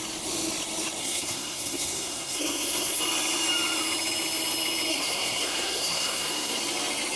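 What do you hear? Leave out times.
Small benchtop bandsaw cutting a circle out of scrap plywood: a steady motor hum under the rasp of the blade in the wood.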